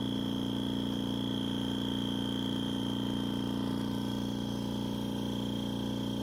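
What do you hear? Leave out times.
MTI VTC-100PA vacuum spin coater starting suddenly and running with a steady mechanical hum topped by a high whine.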